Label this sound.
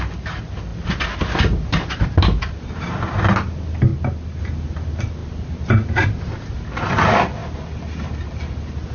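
wooden chair parts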